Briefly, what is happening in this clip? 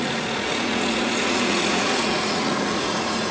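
ATR twin-turboprop airliner's engines at takeoff power during its takeoff roll, a steady hum with a low droning tone.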